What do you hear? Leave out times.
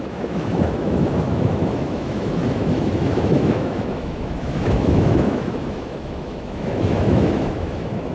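Sea waves washing in.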